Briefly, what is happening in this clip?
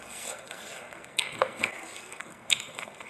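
Mouth sounds of people eating by hand: chewing and crunching fried food, with lip smacks making many short, sharp, irregular clicks.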